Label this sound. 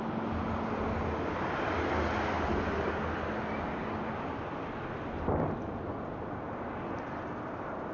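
fireworks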